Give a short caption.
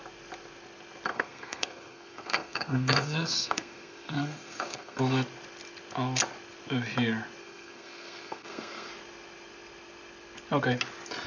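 Small metal hand tools clicking as wires are handled.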